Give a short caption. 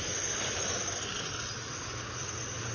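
Several electric RC dirt oval cars with 17.5-turn brushless motors racing at speed, a steady high-pitched whine of motors and drivetrains over the hiss of tyres on the clay.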